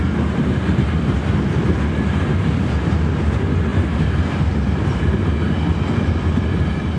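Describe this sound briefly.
A freight train of loaded covered hopper cars rolling past close by, a steady loud rumble of wheels on the rails.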